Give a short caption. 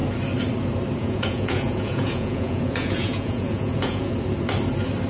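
Metal ladle clinking and scraping against a stainless steel sauté pan as shrimp are stirred, in many sharp, irregular clicks. Under it runs a steady low hum.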